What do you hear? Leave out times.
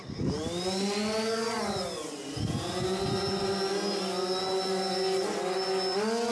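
A couple of faint clicks.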